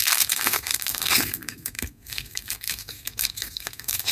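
A trading-card pack's foil-lined wrapper being torn open and crinkled by hand: irregular crackling and tearing, busiest in the first second and a half, with a short lull about two seconds in.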